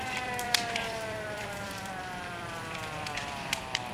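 A fire apparatus siren winding down, one long tone with its pitch falling slowly and steadily. A few sharp cracks are heard over it, the loudest about a second in.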